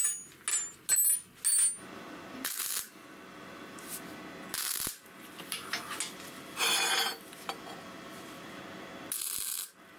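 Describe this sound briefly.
Metal parts being worked by hand.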